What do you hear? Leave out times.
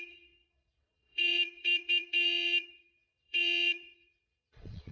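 Motorcycle electric horns honked in turn. A lower-pitched horn gives a blast, a quick run of short toots and another blast. After a pause come three longer honks on a higher, fuller pitch. The horns compared are the bike's stock single disc horn and a fitted Hyundai Creta horn set.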